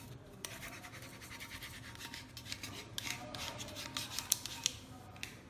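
Rubbing and scraping strokes over the transfer tape on a tumbler, smoothing a vinyl decal down onto it, with a few sharp ticks in the second half.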